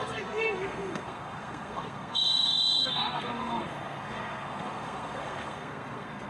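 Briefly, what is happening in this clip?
Footballers shouting to each other on an open pitch.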